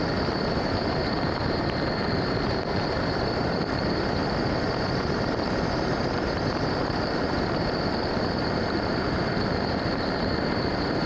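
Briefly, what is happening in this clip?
FPV model aircraft heard from its own onboard camera in flight: a steady rush of wind and propeller noise under a high motor whine.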